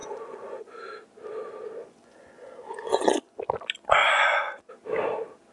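Close-miked slurping of spicy instant ramen broth from a wooden spoon, with mouth clicks and breathing between sips. The loudest slurp comes about four seconds in.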